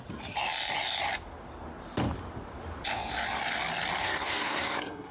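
Aerosol shaving cream can dispensing foam into a metal bucket: two hissing bursts, a short one under a second in and a longer one of about two seconds past the middle, with a single knock between them.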